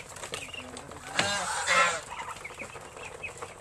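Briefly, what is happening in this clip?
Domestic geese honking repeatedly in bursts of calls.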